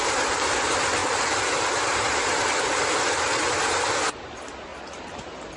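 Whitewater rapids of a rocky river rushing, a steady loud roar of water. It cuts off suddenly about four seconds in, leaving a much quieter background.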